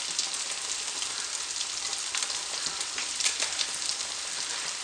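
Spice-coated sardines sizzling in hot oil in a frying pan: a steady hiss with scattered crackling pops. The fish are fully fried.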